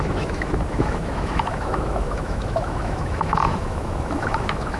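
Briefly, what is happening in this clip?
River water running and gurgling steadily.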